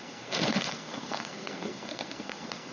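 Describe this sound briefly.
Foil snack bag crinkling as it is handled.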